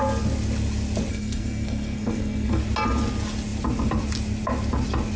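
Wooden spatula stirring and scraping onions and flour around an enamelled cast iron pan, with irregular scrapes and knocks against the pan over a light sizzle of frying as a roux is started.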